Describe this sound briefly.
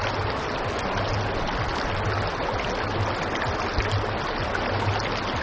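Shallow mountain stream running over stones and small rapids: a steady rush of water with no breaks.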